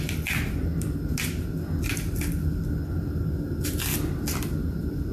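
Green banana skin being peeled off by hand, the thick peel breaking away in pieces with several short, separate cracks and tearing sounds over a low steady hum.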